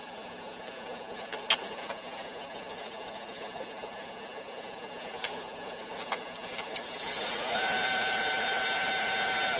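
Wood lathe switched on, its motor running with a steady whine and hiss for about three seconds, then cutting off abruptly. Before that there are only a few light clicks and knocks of handling at the lathe.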